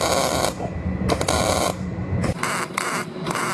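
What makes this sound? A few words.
welder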